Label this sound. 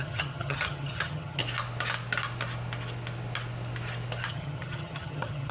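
utensil clicks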